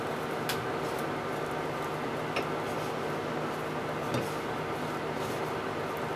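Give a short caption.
Fried tofu pieces being handled and set down on a ceramic plate while they are dusted with potato starch.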